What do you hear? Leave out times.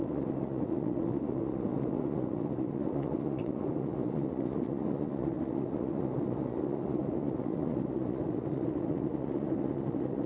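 Cabin noise of a Boeing 737 MAX 8 climbing after takeoff, heard from inside the cabin: the even rush of its CFM LEAP-1B turbofan engines and airflow, with a steady low hum and no change in level.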